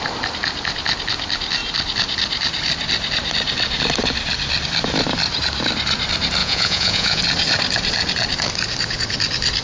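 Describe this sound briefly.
A pug panting rapidly while it stands and lies in shallow trickling water.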